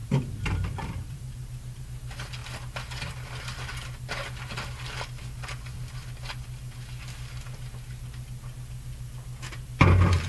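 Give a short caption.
Kitchen handling noises.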